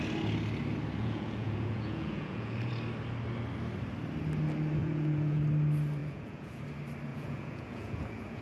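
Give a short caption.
Road traffic.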